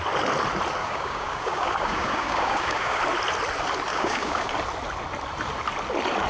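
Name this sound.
river current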